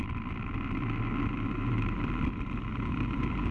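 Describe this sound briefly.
A road vehicle's engine idling steadily while stopped.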